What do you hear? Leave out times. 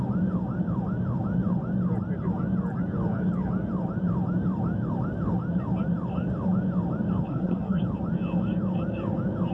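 Emergency vehicle siren on a fast yelp, heard from inside the responding vehicle over a steady engine and road drone.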